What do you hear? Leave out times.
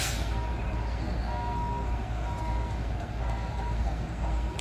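Truck backup alarm beeping steadily over a low engine rumble.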